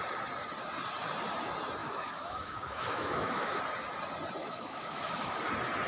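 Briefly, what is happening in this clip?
Small waves breaking and washing up a sandy beach, rising and falling gently in slow swells, with some wind on the microphone.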